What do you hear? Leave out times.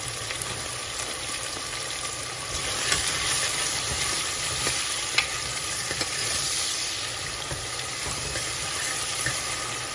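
Chopped onions frying in hot oil with cumin seeds in a pressure cooker, a steady sizzle. A metal spoon stirring them clicks and scrapes against the pot a few times.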